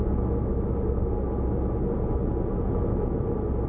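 Cessna 172's piston engine and propeller droning steadily in flight, heard from inside the cabin.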